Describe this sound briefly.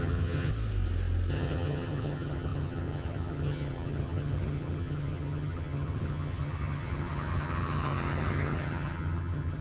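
Road traffic: cars driving past over a steady low rumble.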